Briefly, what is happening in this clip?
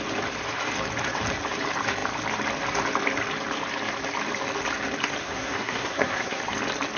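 Coconut fish curry simmering and bubbling in a pot on a gas stove, a steady liquid sizzle.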